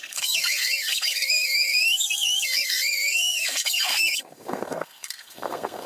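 A hand-held power tool spinning a bristle disc against the compressor's steel valve plate, stripping old gasket material. It makes a loud high whine that wavers in pitch as the disc bears on the plate, lasts about four seconds and cuts off suddenly. Two short bursts of scuffing noise follow.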